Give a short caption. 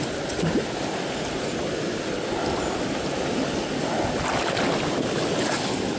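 Steady rush of moving water.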